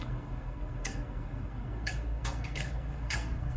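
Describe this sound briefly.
Relays in a RoeTest vacuum tube tester clicking at uneven intervals, about nine sharp clicks, as the tester switches the tube's electrodes onto its supply rails and steps the grid voltage during an automated test. A low steady hum runs underneath.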